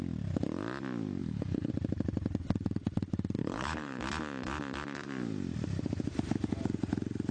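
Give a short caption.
Crossfire RM250 250cc dirt bike engine idling through its twin silencers.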